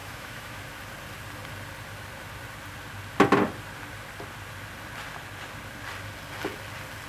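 A low steady hum with one short knock about three seconds in, a wooden spoon knocking against the frying pan, and a fainter tap near the end.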